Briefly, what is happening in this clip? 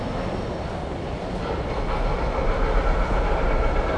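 Steady low rumble with a sustained hum, typical of a large vehicle such as a passing train.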